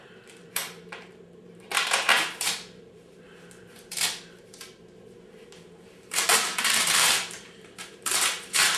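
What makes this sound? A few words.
plastic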